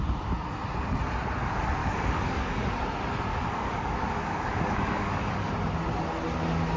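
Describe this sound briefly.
Road traffic.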